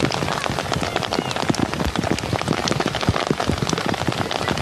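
Heavy rain: a dense, uneven spatter of drops striking a hard surface close to the microphone.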